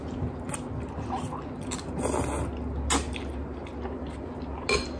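Two people eating noodles close to the microphone: slurping and chewing, with a few short sharp clicks, the loudest near the end.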